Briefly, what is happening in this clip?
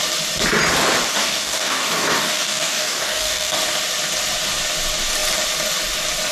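Leek frying in coconut fat in a pot, a steady sizzle with a few short louder crackles now and then.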